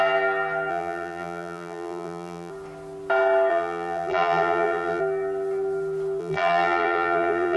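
Large church bell tolling slowly: three heavy strikes about three seconds apart, each followed about a second later by a lighter one, the bell ringing on between strikes.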